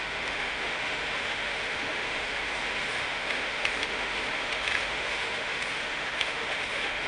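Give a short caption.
Steady rushing of a shallow stream's running water.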